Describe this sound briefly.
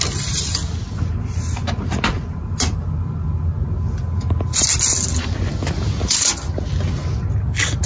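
Short metallic rattles and scrapes in about eight separate bursts, from a steel tape measure being pulled out and handled, over a steady low rumble.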